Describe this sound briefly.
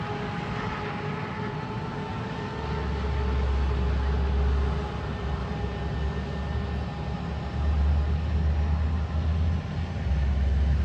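Parked F-15 fighters' Pratt & Whitney F100 turbofan engines starting up on the ramp: a steady turbine whine.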